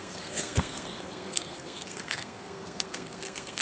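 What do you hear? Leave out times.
Bees buzzing around the elk carcass in a steady low drone, with scattered short clicks and rustles from the knife and hands working the meat.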